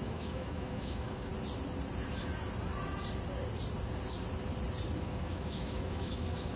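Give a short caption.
Summer cicada chorus.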